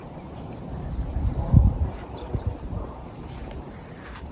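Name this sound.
wind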